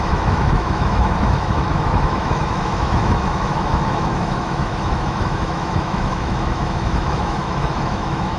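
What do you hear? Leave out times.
ALn 668 diesel railcar running on the move while climbing a grade: a steady rumble with a low hum.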